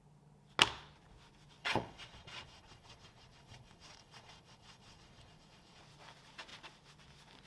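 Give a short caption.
Blue-gloved hand rubbing balm into a leather axe sheath: soft, irregular scrubbing with many small scratchy ticks.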